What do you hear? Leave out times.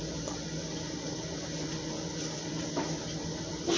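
Soft squishing of a raw ground-beef mixture being shaped into balls by hand over a steel bowl, with scattered small clicks. A steady low hum runs underneath.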